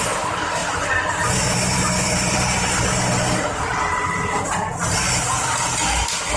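Industrial sewing machines running on a garment factory floor: a steady mechanical hum and whir, with one machine run louder for about two seconds near the start.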